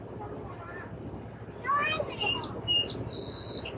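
A songbird singing in the second half: a few short high whistled notes, then one steady held whistle near the end.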